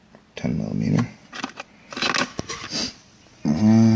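Cardboard cartridge boxes rustling and scraping as a hand rummages among them, in a short cluster of handling noise about halfway through.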